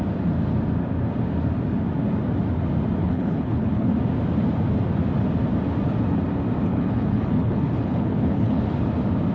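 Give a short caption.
Steady low rumble of a car cruising at highway speed, tyre and engine noise heard from inside the cabin.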